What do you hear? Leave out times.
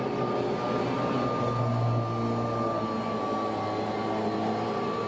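1981 Kirby Heritage 1 upright vacuum cleaner running while pushed back and forth over carpet: a steady motor noise with a high whine that wavers slightly in pitch.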